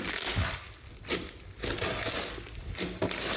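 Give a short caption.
Hands squeezing and kneading floam, slime packed with tiny foam beads, which gives off crunchy crackling in irregular bursts with short quiet gaps between.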